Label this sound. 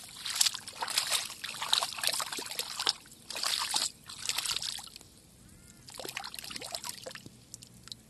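water splashing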